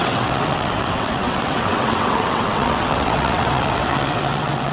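Steady street traffic: car engines running as vehicles pass along the road, an even hum with no single event standing out.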